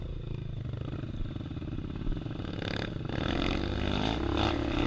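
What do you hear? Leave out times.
Dirt bike engine running under load on a rough trail, engine speed rising and falling with the throttle, with frequent clatter and knocks from the bike jolting over ruts.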